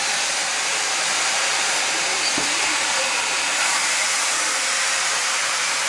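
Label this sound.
vacuum cleaner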